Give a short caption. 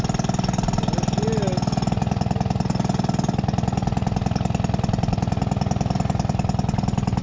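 Maytag Model 72 twin-cylinder two-stroke engine running steadily with a fast, even popping beat, driving a wringer washer's agitator through a tub of water and rags.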